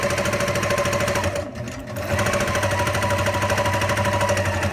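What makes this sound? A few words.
sewing machine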